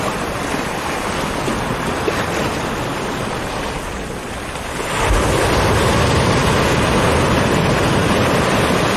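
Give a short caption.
Small waves washing up on a sandy beach.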